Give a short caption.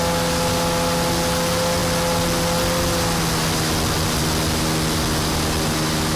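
Onboard sound of a radio-controlled model airplane's engine running steadily in flight, with a rush of wind over the camera.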